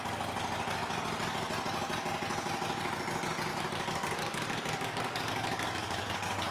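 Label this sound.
motorcycle engine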